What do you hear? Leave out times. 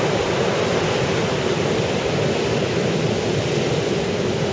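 Sea surf breaking on a sand beach.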